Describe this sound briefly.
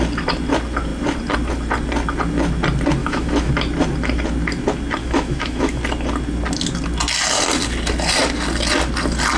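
Close-miked chewing of crispy breaded fried shrimp: a continuous run of small crunches.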